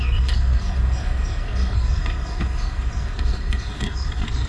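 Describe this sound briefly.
A person handling gear and a metal thermos flask.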